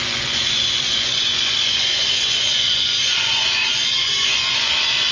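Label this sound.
angle grinder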